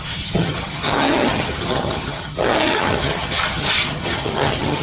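Clothing fabric rustling and rubbing in several short swishes, as garments are handled or put on.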